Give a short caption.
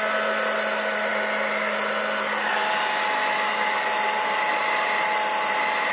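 Zimmer hand-held hair dryer running steadily, its motor whine and rushing air aimed at the tin snips' handles.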